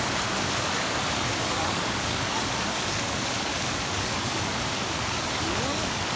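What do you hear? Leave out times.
Shallow stream water rushing and rippling over stones, a steady hiss.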